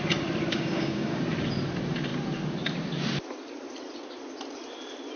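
Small clicks and taps as the drain plug is threaded back into a Yamaha NMAX scooter's engine by hand, with the last oil dripping into the catch pan. A low background hum cuts off suddenly about three seconds in.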